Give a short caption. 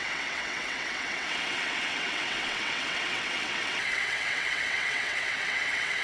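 Small radial blower fans of the 4010, 4020 and 5015 sizes used for 3D printer part cooling, running in pairs at about 6000–7000 RPM: a steady rushing hiss with a high whine. The whine's pitch and the loudness change in steps a few times as one fan pair gives way to the next, getting a little louder each time.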